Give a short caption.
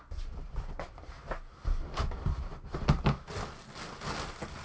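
Rustling and light knocks of packing material being handled inside a cardboard box.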